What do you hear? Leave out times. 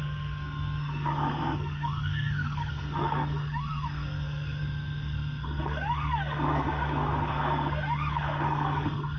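Stepper motors of a homemade CNC pen plotter whining as the pen head draws PCB traces. The pitch rises and falls in quick repeated arcs as each move speeds up and slows down, over a steady low hum.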